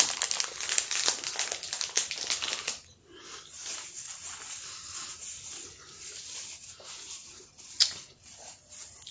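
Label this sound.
crinkling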